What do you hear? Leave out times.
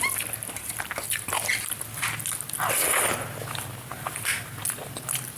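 Close-miked eating sounds: wet chewing, smacks and mouth clicks of someone eating soft rice and ridge gourd curry by hand, with the squish of fingers mixing rice in a steel plate.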